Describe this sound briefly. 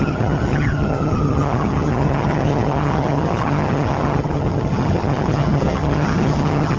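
Wind rushing and buffeting over a helmet camera's microphone while riding: a loud, steady rumble.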